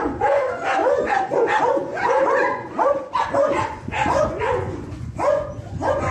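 A pack of dogs barking and yelping together, many voices overlapping in a continuous din.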